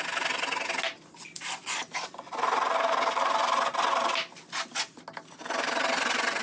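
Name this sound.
electric sander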